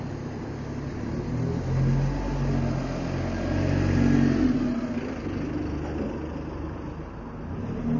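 Dennis Dart SLF single-deck bus's diesel engine pulling away and accelerating past. The engine note climbs and swells several times, loudest about three and a half seconds in, and rises again near the end.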